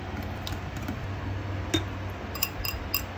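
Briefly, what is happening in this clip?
Kitchen handling sounds: scattered clicks, taps and knocks with rubbing, over a steady low hum.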